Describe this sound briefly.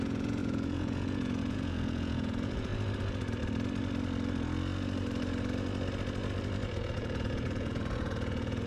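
Dirt bike engine running close up while riding, its revs rising and falling with the throttle.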